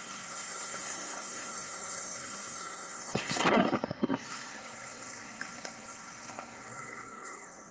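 Ghee sizzling in a steel kadai of finished lauki halwa. About three seconds in comes a short, loud clatter of metal as the kadai is lifted off the stove. After that only a fainter hiss remains.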